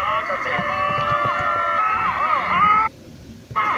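Voices from the playing compilation video, pitched and gliding, over a steady held tone; the playback cuts out suddenly for under a second about three seconds in.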